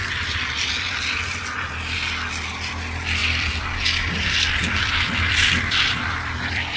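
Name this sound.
spray foam can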